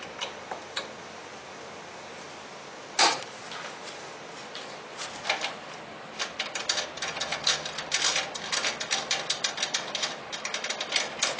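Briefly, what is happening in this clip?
Hand tools working the bolts of the shipping brackets under a portable generator's frame.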